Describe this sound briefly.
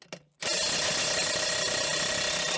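Makita 18V 3/4-inch cordless impact wrench hammering at tight 30 mm tractor wheel nuts to break them loose. It runs in four long bursts with short stops between.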